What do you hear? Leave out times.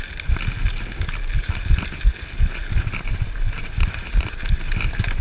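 Mountain bike rolling down a loose gravel trail: tyres crunching over stones and the bike rattling with constant irregular knocks as it bounces over the rough ground, over a steady low rumble.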